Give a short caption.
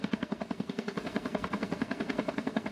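Firefighting helicopter hovering low over the water.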